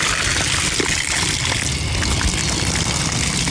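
Water spraying from a garden hose nozzle onto a hanging deer carcass, a steady rush of spray splashing off the hide.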